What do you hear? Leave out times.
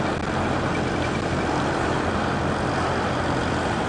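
Vehicle engine running steadily at cruising speed, with unbroken road and wind noise.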